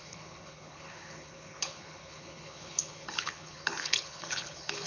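Hot coconut oil with whole cinnamon, cardamom and cloves in an iron kadai, over a low steady hum. About two seconds in it starts to pop, and the sharp crackles and spits come thicker near the end as curry leaves go into the oil.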